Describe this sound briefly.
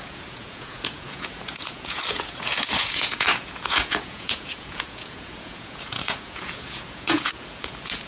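Glossy, tape-covered homemade paper stickers being peeled off their backing and pressed onto a notebook page: short bursts of crisp peeling and crinkling with small taps, in several clusters with quiet gaps between.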